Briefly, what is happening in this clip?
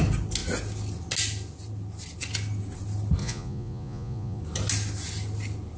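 Handling noise from a small metal RC jet turbine engine being turned over in the hands on a cutting mat: about five sharp clicks and knocks of metal parts and casing.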